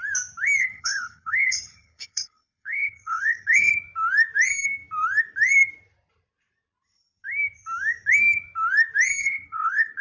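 Poksay Mandarin laughingthrush singing: loud rising whistled notes, two to three a second, in three quick runs with short pauses between.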